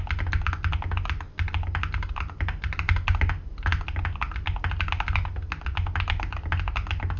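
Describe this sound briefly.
Continuous fast typing on a Keychron K6 mechanical keyboard with Gateron switches.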